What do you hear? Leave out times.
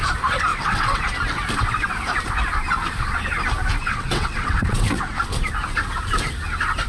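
A large flock of farmed chickens clucking continuously in a dense, overlapping chatter.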